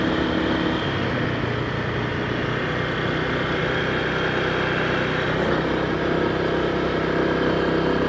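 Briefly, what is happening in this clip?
Honda PCX160 scooter's single-cylinder engine running while riding, its pitch stepping up and down a few times as the throttle changes, over a steady rush of wind and road noise.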